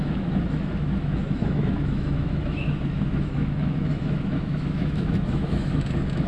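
Small boat's motor running steadily as the boat cruises slowly on calm water, a constant low hum.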